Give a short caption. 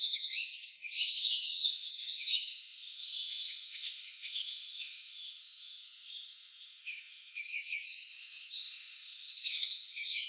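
Small birds chirping, many in quick trilled runs of notes.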